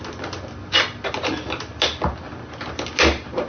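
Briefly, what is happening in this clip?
Screwdriver prying at the plastic catches of an inkjet printer's front panel: scattered small clicks and knocks of metal on plastic.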